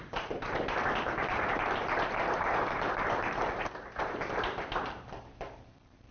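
Audience applauding for about five seconds, then dying away.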